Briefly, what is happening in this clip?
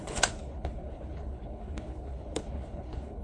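Cookie bag's wrapper crinkling and tearing as it is opened and handled. The crinkling comes in scattered bursts early on.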